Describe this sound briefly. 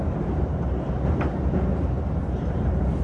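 Moscow 2020 (Moskva-2020) metro train running at speed between stations, heard from inside the car: a steady, loud low rumble with a few sharp clicks now and then.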